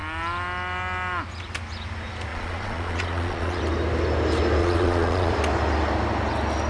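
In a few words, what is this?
cow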